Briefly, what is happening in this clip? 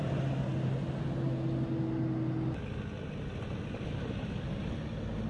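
Off-road 4x4 engine running under way.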